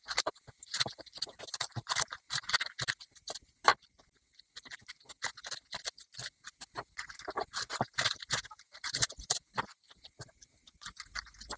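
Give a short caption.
Kitchen knife chopping fresh spinach leaves on a wooden cutting board: irregular quick taps of the blade cutting through the leaves onto the wood.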